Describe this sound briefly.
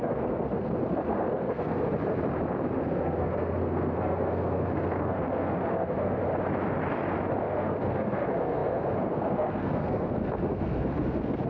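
Steady rush of wind buffeting the microphone, mixed with water noise from a small motorboat running at speed through choppy water.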